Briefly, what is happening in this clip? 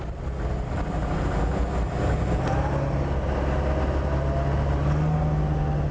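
Humvee with a Duramax turbo-diesel conversion driving, heard from inside the cab.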